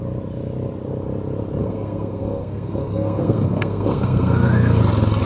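Royal Enfield Himalayan's 411 cc single-cylinder engine running faintly at a distance and growing louder as the motorcycle approaches. A bird chirps twice near the end.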